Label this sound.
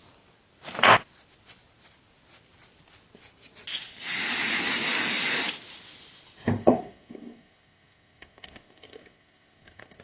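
hand drill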